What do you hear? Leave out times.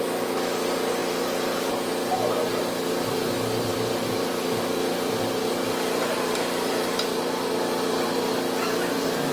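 Gas welding torch flame hissing steadily as it preheats a cast aluminium engine housing before welding, over a constant machine hum.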